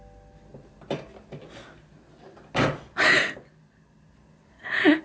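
Wire-grille door of a plastic pet carrier banging shut, two metallic clatters close together about three seconds in, with another clatter near the end.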